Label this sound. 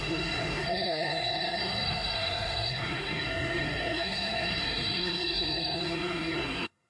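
CNC router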